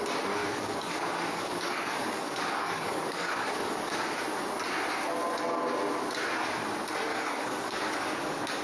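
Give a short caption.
Rotary egg breaking and separating machine running: its stainless steel cracker arms and cups click and clatter in a steady, regular rhythm as eggs are fed in, cracked and split.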